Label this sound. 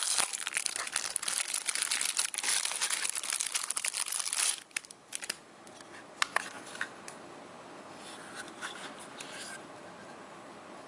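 plastic wrapping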